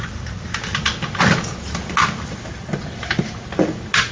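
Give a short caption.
Scattered light plastic clicks and snaps at irregular moments as a car's door master switch is pried out and its wiring connectors are unplugged.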